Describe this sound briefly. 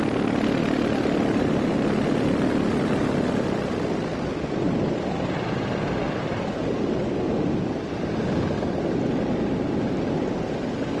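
Paramotor engine and propeller running in flight, with air rushing over the microphone.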